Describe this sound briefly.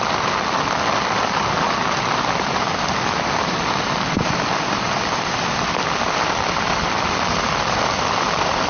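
Heavy rain and water spray hissing as a pickup truck drives through a flooded street.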